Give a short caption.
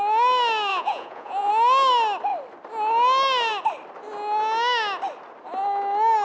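An infant crying.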